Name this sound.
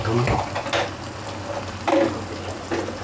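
cookware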